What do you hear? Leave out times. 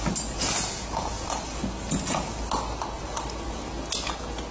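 Hands screwing a plastic nut onto the metal axle of a kids' ride-on truck's front wheel: scattered clicks and small rattles of plastic and metal parts.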